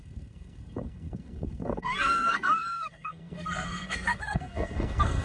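Low rumble of a four-wheel-drive SUV driving over sand dunes, then from about one and a half seconds in, passengers inside the cabin screaming and shrieking in loud bursts over the engine and ride noise.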